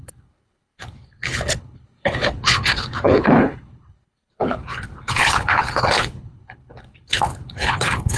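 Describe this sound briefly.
Clear plastic wrap crinkling and tearing as it is cut with scissors and pulled off a cardboard box, in irregular bursts of rustling.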